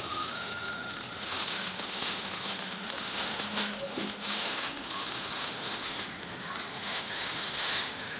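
Clear plastic packaging crinkling and rustling in irregular bursts as it is handled and pulled off a travel cajon.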